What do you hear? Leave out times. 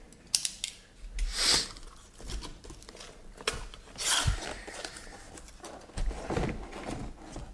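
Cardboard shipping case being handled and opened: its flaps are pulled back and the carton lifted off. It makes several separate scraping and rustling sounds with a few clicks between them.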